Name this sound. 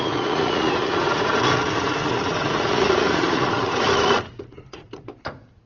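power drill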